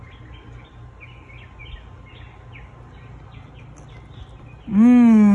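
Birds chirping faintly in the background, then near the end a woman's loud, drawn-out 'mmm' of enjoyment while eating, rising and then falling in pitch.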